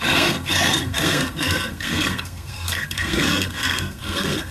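Lansky extra-coarse sharpening stone rubbed back and forth along the edge of a clamped filleting knife: a rapid rasping scrape, about three strokes a second, with a short pause about two and a half seconds in. This is the coarse first stage of sharpening, which lays even scratch marks along the whole blade.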